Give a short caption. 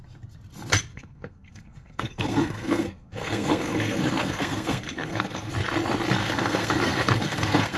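Clicks as a coloured pencil is clamped into a Deli camera-shaped manual pencil sharpener.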